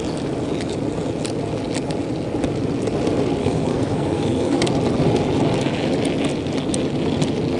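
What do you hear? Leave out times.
Model goods train wagons rolling along the track, heard from on board: a steady rumble of wheels on rail with scattered sharp clicks as the wheels pass over the track.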